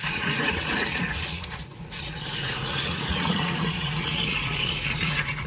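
Kitchen garbage disposal running and grinding ice cubes, with a cold-water stream pouring into it: a steady grinding rattle over the motor's hum. This is the ice trick, the ice scouring built-up gunk off the grinding chamber of a slow-spinning disposal.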